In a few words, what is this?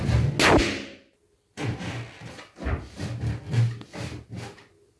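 balloon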